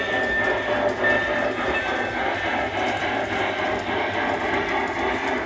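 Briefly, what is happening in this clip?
G-scale LGB model locomotives, a steam engine and a diesel double-heading, running with a freight train: a steady hum of motors and gears with wheels clicking over the track.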